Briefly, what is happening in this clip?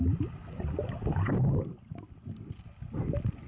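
Underwater noise on a waterproof compact camera's microphone: a dense, low sloshing rumble of water moving against the submerged camera.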